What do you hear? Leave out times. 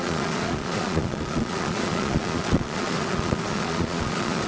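Motorboat engine running steadily under way, a constant drone over the rush of the wake water and wind buffeting the microphone, with a few brief knocks from the buffeting.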